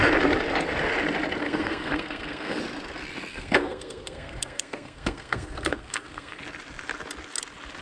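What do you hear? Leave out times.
Rockrider mountain bike ridden over a rough trail.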